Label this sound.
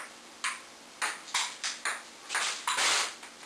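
ping-pong ball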